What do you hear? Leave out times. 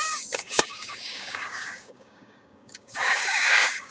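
Breath blown into the hole of a folded paper water bomb (origami paper balloon) to inflate it: a long blow.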